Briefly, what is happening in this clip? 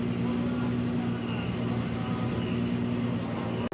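Drift cars at full throttle, their engines revving up and down through a corner, with tyres squealing in several bursts.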